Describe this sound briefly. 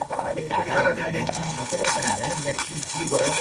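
A metal spatula scrapes and stirs soybeans around a hot iron pan in repeated strokes, the beans rattling and clicking against the metal over a light sizzle.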